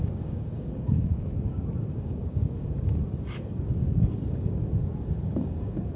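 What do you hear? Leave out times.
Insects in the marsh vegetation singing in an unbroken, steady high-pitched drone, over a low wind rumble on the microphone.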